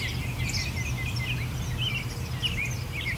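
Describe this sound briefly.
Many small birds chirping and singing in quick, overlapping calls over a steady low background rumble of open-field ambience.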